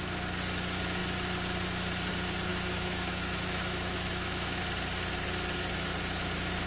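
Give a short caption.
Steady electrical hum with an even hiss, unchanging throughout: the noise floor of a transfer of footage that has no sound of its own.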